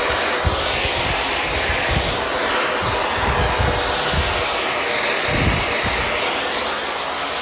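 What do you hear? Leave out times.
Hose-fed gas hand torch burning against a car's steel body panel, heating it for tinning before lead filling: a steady hiss of flame with an uneven low rumble that flutters throughout.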